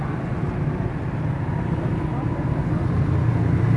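Roadside background noise: a steady low rumble with indistinct voices.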